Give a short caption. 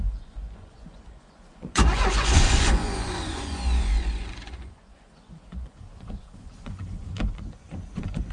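MerCruiser 3.0 L four-cylinder sterndrive being started after winter storage, out of the water on flush muffs.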